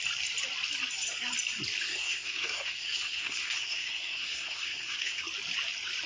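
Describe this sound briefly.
Small woodland stream trickling steadily over stones, a faint, even running-water hiss.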